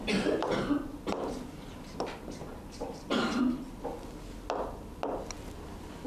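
A woman coughing, once at the start and again about three seconds in, with sharp taps of a pen on a touchscreen whiteboard in between.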